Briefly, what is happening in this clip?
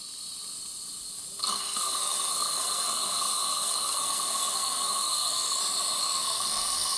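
Dental implant surgical handpiece turning a 3.5 × 10 mm guided drill, a steady whine with a lower hum as it widens the implant hole in the upper jawbone through a surgical guide.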